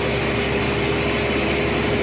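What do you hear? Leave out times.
Band sawmill running with a steady hum and an even high hiss, its blade sawing lengthwise through a large trembesi (rain tree) log.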